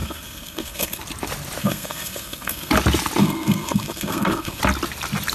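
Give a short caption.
Catfish splashing and slapping in shallow muddy water while they are grabbed by hand, with scattered sharp wet slaps.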